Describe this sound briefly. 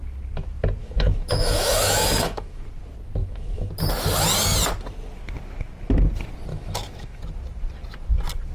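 Cordless drill-driver backing out four small T15 Torx screws from the heater's control-unit cover.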